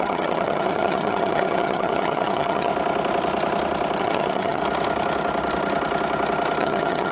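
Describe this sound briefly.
Domestic sewing machine running steadily at speed, its needle stitching fast through fabric in free-motion (freehand) stitching.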